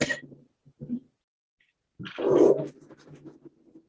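Sliding chalkboard panels rumbling and knocking in their tracks as they are pushed up and down, in a few short bursts, the loudest about two and a half seconds in.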